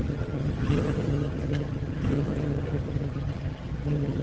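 Motorcycle engine idling with a low, uneven rumble in stopped traffic.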